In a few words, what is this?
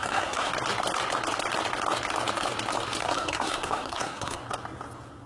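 applause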